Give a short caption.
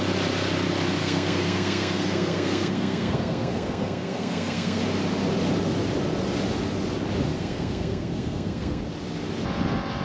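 Boat running at speed on its 250-horsepower outboard: a steady engine hum under wind rushing over the microphone and the hiss of water off the hull and wake.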